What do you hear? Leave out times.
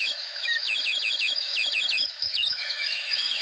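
Tropical rainforest chorus.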